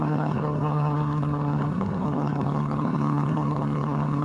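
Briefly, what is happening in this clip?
Motorcycle engine running at a steady cruising speed with a constant engine note, along with wind and road noise.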